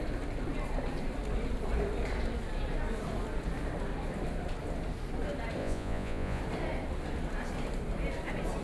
From the beginning of the platform, Then through the underground passage, Out of the station
Binaural recordings
Zoom H4n+ Soundman OKM II + Rode NT4
24 February, 09:42